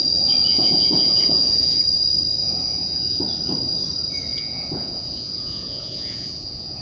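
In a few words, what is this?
insect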